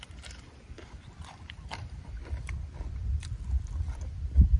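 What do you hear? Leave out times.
Close-up chewing of food: a run of small wet clicks and crunches from the mouth.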